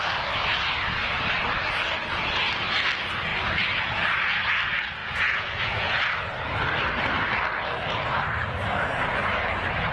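Jet aircraft engine roar, loud and steady, with a brief dip in level about five seconds in.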